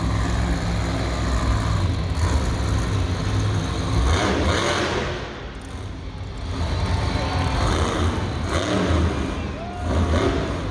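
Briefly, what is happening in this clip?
Monster truck's supercharged V8 revving hard and running under heavy throttle, its pitch climbing and falling again and again, with two short easings of the throttle along the way.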